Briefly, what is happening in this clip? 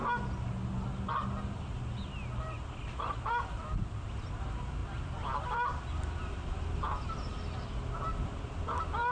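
Geese honking.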